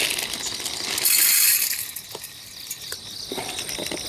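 Dry cat food rattling and pouring out of a plastic jar, loudest just over a second in, followed by a few light clicks. Crickets chirp steadily in the background.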